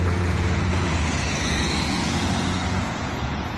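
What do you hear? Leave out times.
Road traffic on an urban roundabout.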